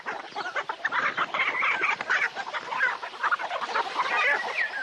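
A flock of birds calling all at once, a dense run of overlapping short chirps and clucks with a few sliding calls near the end.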